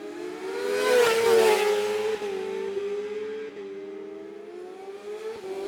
Jacksons Ln, Scarborough, UK - Gold Cup 2020 ...
Gold Cup 2020 ... 600 evens practice ... dpa bag MixPre3 ...